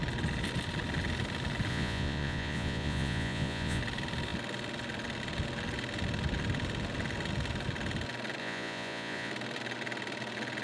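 Small metal lathe running steadily, spinning a short steel rod while a hand file and then abrasive cloth are worked against it. The low rumble thins out about eight seconds in.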